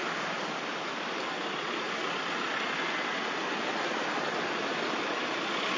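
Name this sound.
ambient noise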